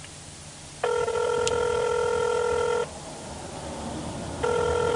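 Telephone ringback tone heard through a phone held to the ear: a steady buzzing ring lasting about two seconds, a pause, then a second ring that stops near the end, as the outgoing call rings before it is answered.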